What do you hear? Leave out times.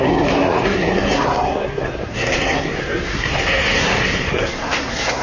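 Wind buffeting the microphone over the wash of shallow river water, as a wet cast net is hauled in through the shallows.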